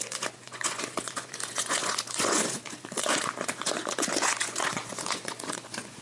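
Foil wrapper of a Topps Chrome football card pack being torn open and crinkled by hand: a dense run of crackling that dies down about five and a half seconds in.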